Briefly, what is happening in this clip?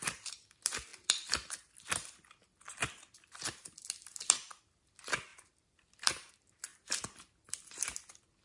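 Slime squished and kneaded by hand.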